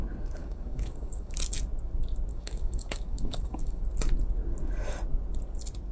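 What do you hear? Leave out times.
Close-miked eating of whole cooked red prawns: biting into the prawn heads, shell cracking and peeling, and chewing, heard as a steady run of short wet clicks and crunches.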